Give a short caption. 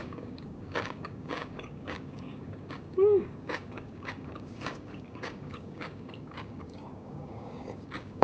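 Close-miked chewing of a mouthful of food, with many wet clicks and crunches and a few short 'mm' hums.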